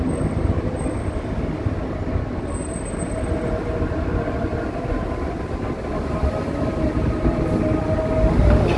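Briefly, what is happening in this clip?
Dubai Metro train running, heard from inside the car: a steady motor whine over a low rumble.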